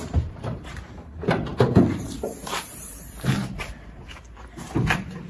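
Bonnet of a Peugeot 106 being released and raised: a string of separate metal clunks and knocks.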